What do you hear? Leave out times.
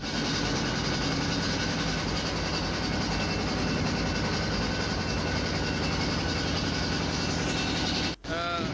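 Motorboat engine running steadily, heard from on board.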